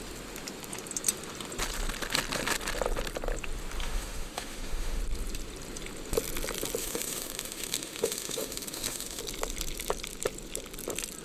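Vegetables and garlic sizzling in the frying pan of a Trangia camping cook set, with tongs clicking and scraping against the pan. The sizzle turns louder and hissier about six seconds in.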